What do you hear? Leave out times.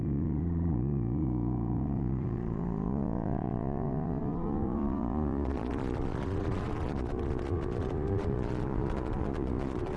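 Aprilia RSV4 RR's V4 engine, through an Arrow exhaust with a dB killer, accelerating hard from a standstill.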